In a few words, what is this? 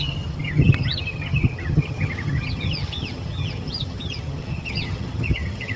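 vehicle engine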